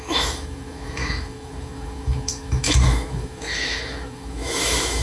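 Small plastic action-figure parts being handled as a plastic sword is worked into the figure's hand: a few soft rustles and one sharp click or knock about two and a half seconds in.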